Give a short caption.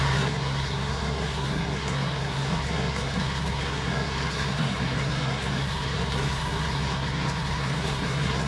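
Three-cylinder Yanmar diesel engine of a C25R crawler dumper running at a steady speed.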